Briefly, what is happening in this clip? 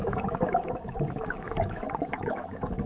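Underwater scuba breathing: the diver's exhaled bubbles gurgling out of the regulator, swelling and fading with each breath, with two quieter lulls between breaths.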